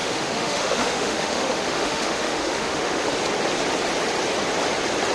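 Steady rush of river water: the Tamirabarani pouring over a low check dam.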